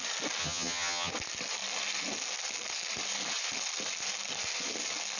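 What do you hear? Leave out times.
Ginger-garlic paste and chopped onions sizzling in hot oil in a clay pot while a wooden spatula stirs them, with scattered knocks and scrapes of the spatula against the pot.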